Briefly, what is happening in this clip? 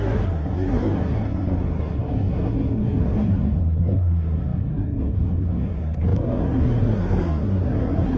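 Utility ATV engine revving hard under race throttle.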